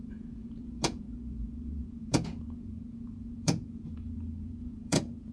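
AEM 12-position rotary switch turned by hand one detent at a time: four sharp clicks, evenly spaced about a second and a quarter apart, over a faint steady hum. Each click steps the boost offset up one position, raising the target boost.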